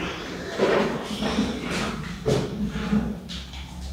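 Plastic water bottle being unscrewed: a few faint crackles and clicks from the cap and the thin plastic bottle being gripped and twisted.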